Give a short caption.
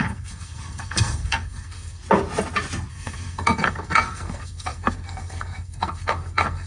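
An oil filter being pushed up and spun by hand onto the engine's filter-housing threads.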